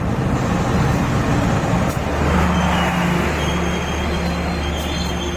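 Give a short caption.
A diesel locomotive and its passenger coaches running past close by on the adjacent track, the wheels and coaches rumbling steadily.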